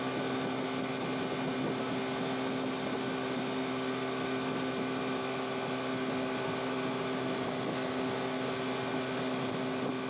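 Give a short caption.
Motorboat engine running steadily at speed with a constant drone, over the rush of water from the wake and wind on the microphone.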